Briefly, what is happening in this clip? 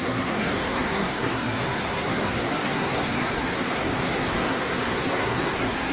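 Steady rush of falling water, an even hiss that does not change, with no duck calls standing out.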